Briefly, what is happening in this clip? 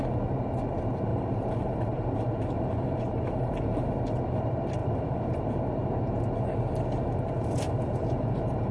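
Steady hum of a car's interior, with a handful of short crunches and clicks from eating a hard-shell taco.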